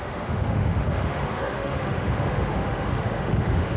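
Steady road noise heard from inside a moving car: a low tyre rumble with wind.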